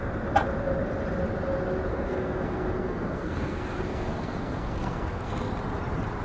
Wyszynskiego, Szczecin, Poland
City center ambiance.